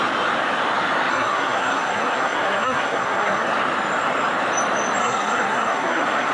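Steady, distant roar of a Boeing 777's twin jet engines as the airliner climbs out.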